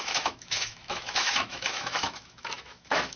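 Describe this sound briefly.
Crackling, clicking and rustling of a trading-card hobby box being opened and its foil-wrapped card packs handled.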